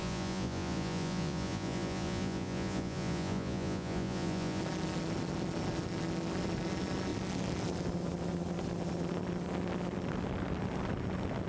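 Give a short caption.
Multirotor drone's electric motors and propellers whirring steadily close to the onboard camera's microphone.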